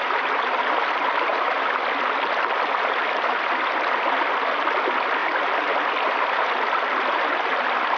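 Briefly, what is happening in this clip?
Small woodland stream rushing and splashing over a low rock ledge and shallow riffles. The rush is steady and unbroken throughout.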